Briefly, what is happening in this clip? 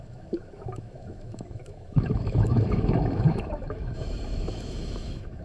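Scuba diver's regulator heard underwater.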